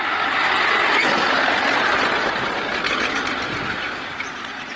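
Massey Ferguson tractor pulling a loaded soil trolley, driving past: its running noise grows louder over the first two seconds, then fades as it moves away.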